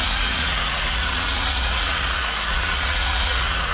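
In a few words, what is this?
polisher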